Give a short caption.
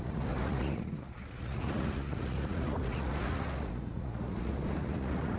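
Wind buffeting a camera microphone on a skier moving fast downhill, over the hiss and scrape of skis carving turns on packed snow.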